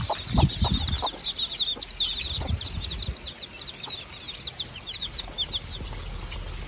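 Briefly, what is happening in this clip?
A brood of young country chicks peeping nonstop in a rapid, high chatter, with a mother hen clucking now and then.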